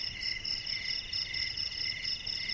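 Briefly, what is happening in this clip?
Night-time insect chorus: several insects trill continuously at different high pitches, each in a steady pulsing rhythm.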